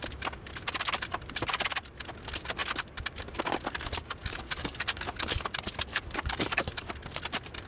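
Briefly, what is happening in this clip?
Steel trowel scraping and tapping against the wall as lime render is pressed on and spread, a dense run of irregular scrapes and small clicks.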